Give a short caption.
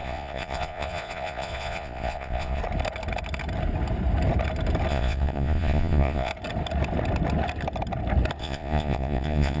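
Trek Fuel EX8 mountain bike riding fast down rough dirt singletrack, heard through a GoPro housing on the seat post: steady wind rumble and tyre noise over the dirt with constant rattling and clattering as the bike bounces over rocks and bumps.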